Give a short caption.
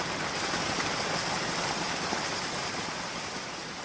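Recorded rain: a steady hiss of falling rain, slowly fading out.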